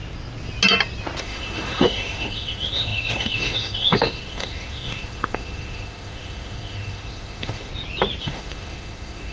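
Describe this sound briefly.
Scattered clinks and knocks of metal cooking utensils against a cast-iron skillet and cookware.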